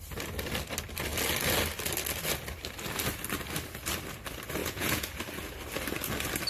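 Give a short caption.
Chickens pecking at feed in a feeder: a rapid, irregular tapping and rustling of beaks in the grain.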